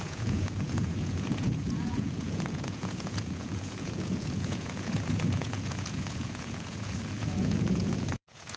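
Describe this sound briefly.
Steady rain pattering on a broad banana leaf: a dense hiss of drops with many small separate taps.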